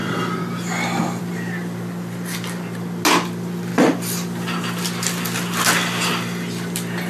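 Wooden under-bed drawer pulled open with two sharp knocks a little under a second apart, followed by faint rustling and small clicks as things in the drawer are handled, over a steady low hum.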